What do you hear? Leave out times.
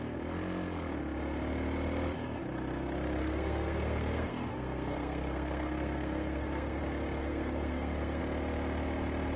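Yamaha Serow 225's air-cooled single-cylinder four-stroke engine and exhaust while riding. The engine note falls slowly and quietens as the bike slows.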